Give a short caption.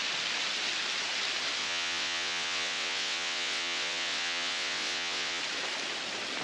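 Small waterfall running in thin streams down mossy rock ledges: a steady, even rush of falling water.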